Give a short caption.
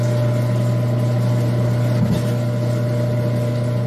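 Electric food grinder's motor running with a steady low hum as it grinds chopped radish and fruit for kimchi seasoning.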